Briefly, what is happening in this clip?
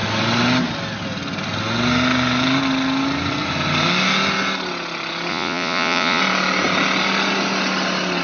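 Off-road prototype engines revving hard as the vehicles struggle in a mud ditch. The pitch rises and falls in repeated pulls.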